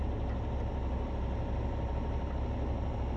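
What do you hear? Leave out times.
Straight-piped Kenworth C500's Cummins diesel idling steadily.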